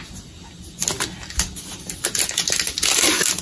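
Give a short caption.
Foil wrapper of a trading-card pack being torn open and crinkled by hand.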